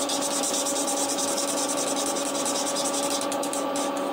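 Marker tip scribbling faintly on a paper card in quick, repeated strokes, colouring in small squares.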